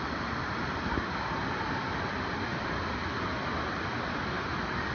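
Steady rushing din of an indoor water park pool: water splashing and running, with a brief low thump about a second in.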